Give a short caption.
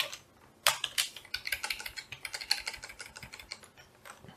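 Typing on a computer keyboard. A few single key presses come first.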